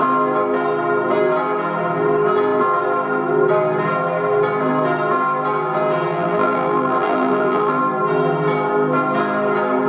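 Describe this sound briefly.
Church bells swinging in the tower, cast in 1897 by the Rüetschi foundry and tuned c', e♭', f' and a♭', ringing together in a steady stream of overlapping strikes.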